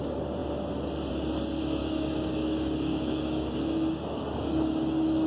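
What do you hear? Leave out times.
Kobelco SK135SR excavator's diesel engine running under working load as the boom, bucket and swing are operated, its note shifting up and down as the hydraulics take load.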